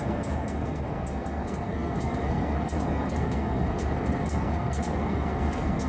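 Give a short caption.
EMD GP38-2 and GP40-2 diesel locomotives idling: a steady low engine drone, with irregular sharp ticks over it.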